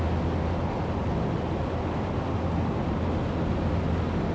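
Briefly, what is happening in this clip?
Zenith CH-750 Cruzer's piston engine and propeller running steadily in flight, heard from on board.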